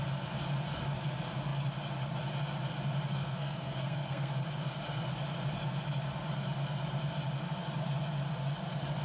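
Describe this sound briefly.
Pratt & Whitney PT6 turboprop engine of a Daher TBM running steadily at ground idle.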